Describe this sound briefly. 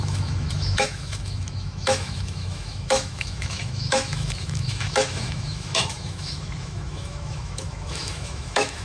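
A handmade steel cleaver, forged from a tractor disc, chopping sticks and green stems on a wooden log.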